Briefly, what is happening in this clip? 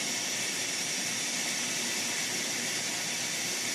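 Industrial blow-moulding machine for plastic drums running, a loud steady machine hiss with a high whine and no breaks.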